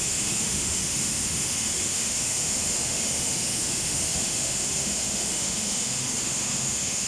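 Torrential rain pouring down in a steady, dense hiss, with a low rumble underneath.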